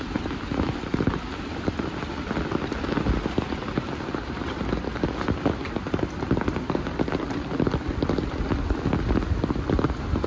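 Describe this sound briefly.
Steady rain falling, an even hiss thick with the sharp hits of many close drops; a few louder drop hits stand out now and then.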